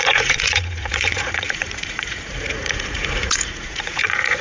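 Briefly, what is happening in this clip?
GoPro sealed in its waterproof housing on a fishing rig underwater, picking up irregular knocks and clicks with short bursts of rushing water as the rig moves.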